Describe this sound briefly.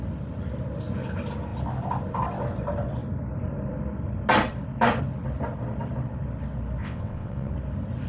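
Household knocks and clatters of objects being handled.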